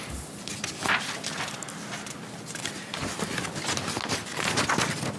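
Sheets of paper being shuffled and handled close to a desk microphone, in irregular rustles with a few sharp crinkles, loudest near the end.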